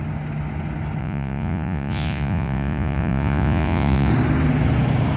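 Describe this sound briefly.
Diesel engine of a Leach rear-loader garbage truck running.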